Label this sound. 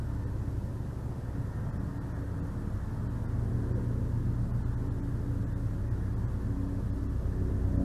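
rumble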